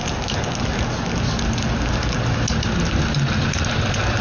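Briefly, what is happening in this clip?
Roti frying in oil on a flat iron griddle: a steady sizzle.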